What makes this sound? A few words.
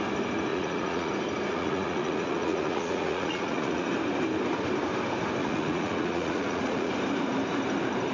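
freight train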